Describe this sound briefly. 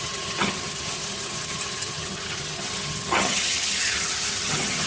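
Beef burger patties sizzling on a grill mat over charcoal in a kettle grill.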